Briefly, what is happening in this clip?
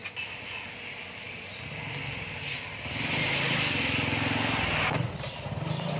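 A motor vehicle engine running.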